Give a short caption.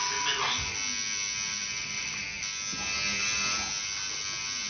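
Electric tattoo machine buzzing steadily as it needles skin.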